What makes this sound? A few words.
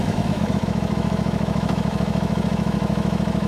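motorcycle engine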